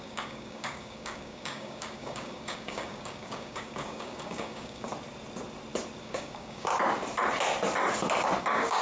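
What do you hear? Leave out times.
Table tennis ball clicking off paddles and the table in fast loop-and-counterloop rallies, in three bursts of rapid hits. Before the first rally comes a run of single ball bounces that come closer and closer together.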